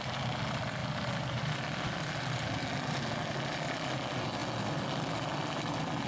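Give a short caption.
Several small racing go-kart engines running together, a loud, steady drone.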